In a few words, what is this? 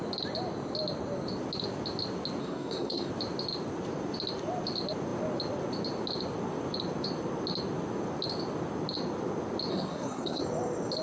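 insect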